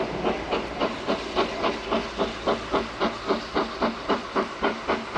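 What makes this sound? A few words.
steam locomotive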